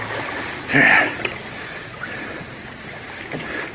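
A canoe paddle stroke through floodwater, one short splash about a second in, then faint water lapping around the canoe.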